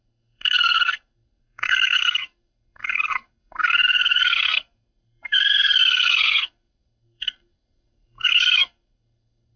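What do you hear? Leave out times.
Asian palm civet calls played as a hunting lure.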